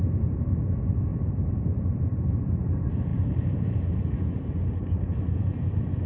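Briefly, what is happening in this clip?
Distant freight train rumbling past at line speed, with CP diesel locomotives led by AC44 8638 hauling mixed cars at about 50 mph.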